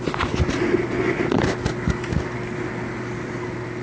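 A few irregular light clicks and knocks, the loudest about one and a half seconds in, over a faint steady hum.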